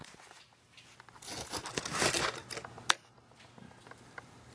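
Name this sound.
handling noise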